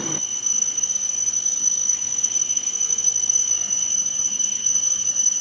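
A steady high-pitched tone, held unbroken with a fainter lower tone beneath it, that cuts off suddenly at the end.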